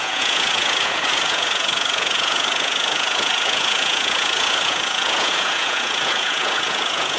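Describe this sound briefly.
Go-kart engine heard from the driver's seat while racing, running continuously, its pitch rising and falling with the throttle through the corners, over a steady rushing noise.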